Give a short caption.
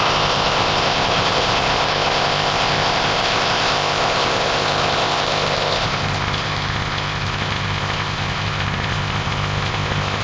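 Yanmar TC14 walking tractor's single-cylinder diesel engine running steadily as the tractor works the soil.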